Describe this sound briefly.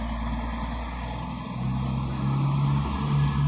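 East Midlands Trains Class 222 Meridian diesel multiple unit pulling out of the station, its underfloor diesel engines humming.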